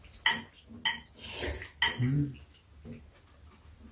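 Metal spoons clinking against ceramic bowls on a metal tray during a meal: a handful of sharp, separate clinks, the loudest about half a second in and again about two seconds in.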